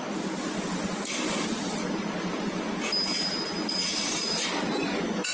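2000 W laser tube cutter cutting 3 mm carbon steel round tube: bursts of hissing cutting over a steady machine hum, three bursts with short pauses between, some carrying a thin high whistle. A sharp click comes near the end.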